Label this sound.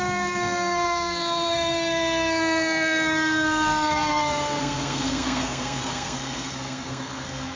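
fire truck siren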